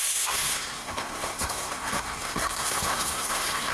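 Footsteps on gravel, irregular steps several a second, after a short hiss near the start.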